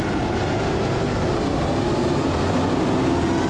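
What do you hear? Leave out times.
Several winged sprint car engines running at race pace, a dense, loud engine racket with pitches that waver and bend as the cars go through the turns, mixed with the FPV quadcopter's motors whining close to the microphone.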